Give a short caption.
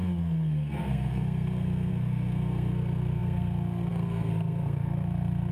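DA-100 twin-cylinder two-stroke gasoline engine of a 40% scale Super Cub RC float plane, heard close up from on board, running steadily at high throttle during the climb after a water takeoff.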